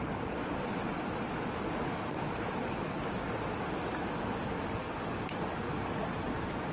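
Shallow stream running over rocks: a steady hiss of flowing water. A single sharp click sounds a little after halfway, with a fainter one earlier.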